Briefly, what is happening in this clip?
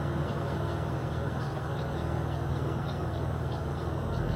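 Baby chicks peeping: many short, high chirps, each falling in pitch, coming irregularly over a steady background hiss.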